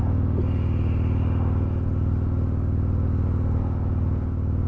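Harley-Davidson Street Glide's Milwaukee-Eight V-twin engine running steadily at an even speed, a deep rumble with no popping or crackling in the recording.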